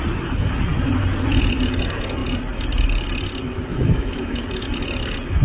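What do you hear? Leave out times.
Mountain bike being ridden over rough ground: an uneven rolling noise from the tyres, with scattered clicks and rattles from the bike.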